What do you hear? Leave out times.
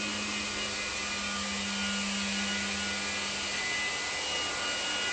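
Electric motor of a cleaning machine running steadily: a constant vacuum-cleaner-like rushing whir with a steady hum.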